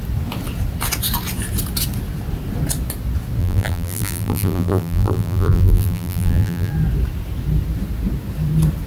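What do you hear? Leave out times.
Small thin wooden puzzle pieces being handled and fitted together: scattered light clicks, snaps and scrapes of wood on wood.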